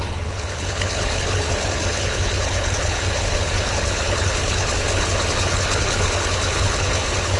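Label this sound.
truck engine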